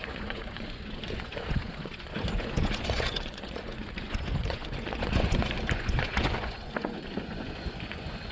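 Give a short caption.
Mountain bike riding fast down a dirt singletrack: a steady rushing noise of tyres on dirt, broken by frequent knocks and rattles as the bike goes over roots and rocks.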